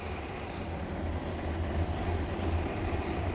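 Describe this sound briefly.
Furnace running with a steady rush of flame over a deep low rumble.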